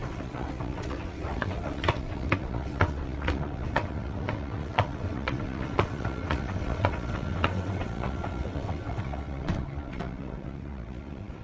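Escalator running: a steady low rumble with a regular click about twice a second, as the steps pass, which fades out near the end.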